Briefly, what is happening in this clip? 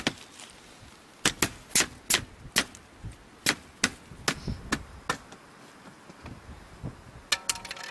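A canoe being taken apart on the shore: a string of irregular sharp clicks and knocks from its frame parts being handled.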